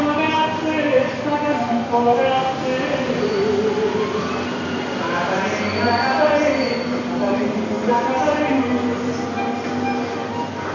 One of the noisiest cities in Europe. Some local friends listened to birds singing in their terrace for the first time. Quarantine is revealing our acoustic community.